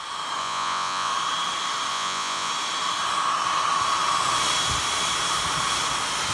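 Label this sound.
hot-air blower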